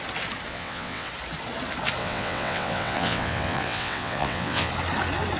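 Small forest stream rushing over a little cascade, with splashing from a person wading in the water, getting a little louder about one and a half seconds in. A few brief sharp clicks.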